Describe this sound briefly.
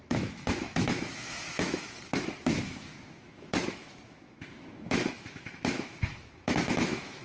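Aerial fireworks shells bursting overhead: more than a dozen sharp bangs at irregular intervals, each with a brief rumbling tail.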